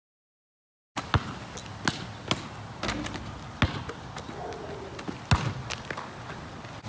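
Basketball bouncing on asphalt: five sharp bounces at uneven intervals, starting about half a second in, the loudest coming late.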